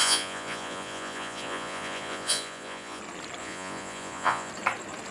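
Chicken and potato curry simmering in a metal pot with a steady soft bubbling hiss, while a wooden spoon stirring it knocks against the pot a few times.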